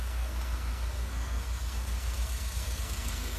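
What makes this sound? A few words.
car engine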